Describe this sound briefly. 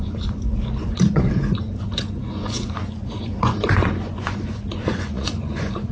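Close-miked eating: a person chewing and biting bread and breakfast food, with wet mouth sounds and small crunches in an irregular run of short clicks.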